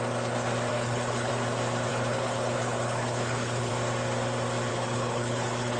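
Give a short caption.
Metal lathe running steadily with a hum and a few steady whining tones, while its tool takes a fine cut across the copper commutator of a motorcycle starter armature. The cut skims the worn, bumpy contact surface true so the brushes bear on it again.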